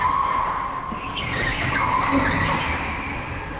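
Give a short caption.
Electric go-kart squealing its tyres through corners in several spells, over a steady low rumble of the kart running on tarmac.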